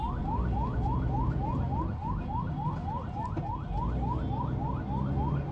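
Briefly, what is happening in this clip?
Emergency-vehicle siren in slow city traffic.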